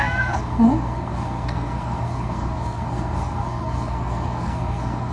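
Domestic cat meowing: two short meows within the first second, the second lower than the first, then only a steady low hum.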